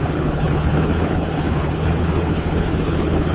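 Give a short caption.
Diesel engine of a tipper dump truck running steadily while its hydraulic ram raises the loaded bed to tip out soil.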